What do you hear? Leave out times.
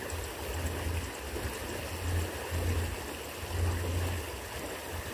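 Steady rushing of stream water, with an uneven low rumble underneath.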